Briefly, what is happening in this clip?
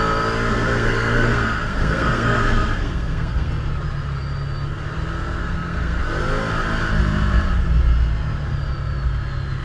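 Can-Am Commander side-by-side's V-twin engine running as it drives along a gravel trail, its pitch climbing and falling back several times as the throttle is worked.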